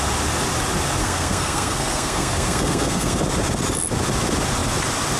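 Steady rush of a Toyota 4Runner's AC blower running on high, mixed with engine and road noise, heard inside the cabin as the truck drives off slowly.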